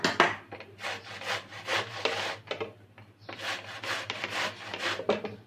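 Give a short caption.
A peeled bottle gourd being rubbed over the coarse side of a stainless steel box grater.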